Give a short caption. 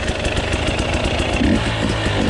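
Enduro motorcycle engines running and revving hard, the pitch swinging up and down in four separate bursts with lower running between them.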